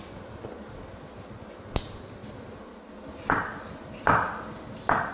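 Fresh asparagus spears snapped by hand and cut with a knife on a wooden chopping board. A sharp crack comes right at the start and another about one and a half seconds in, then three knocks come under a second apart in the second half.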